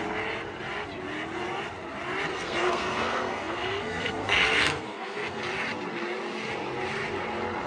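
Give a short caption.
Car engines revving hard again and again, their pitch rising and falling repeatedly, over a steady noisy haze.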